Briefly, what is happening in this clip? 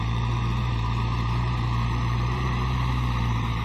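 Kubota M6040 SU tractor's four-cylinder diesel engine running steadily under load as it pulls a rotary tiller through flooded paddy mud.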